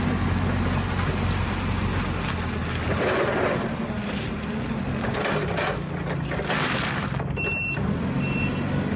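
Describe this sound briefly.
2013 Mitsubishi FGC25N propane forklift running as it is driven.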